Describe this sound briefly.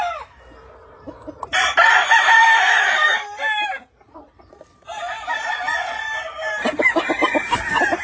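Gamefowl roosters crowing, many calls overlapping one after another.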